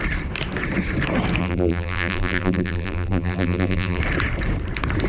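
Fishing reel drag buzzing steadily as a fast-running fish strips line off the reel, over heavy wind noise on the microphone.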